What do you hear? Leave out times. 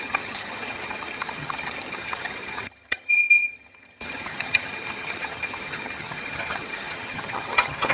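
Sugar syrup heating in an aluminium pot over a gas burner.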